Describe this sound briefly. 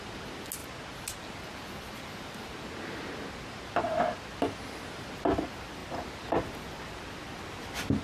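Victorinox Swisstool Spirit XBS multitool being worked by hand: sharp metal clicks and snaps. Two light clicks come first.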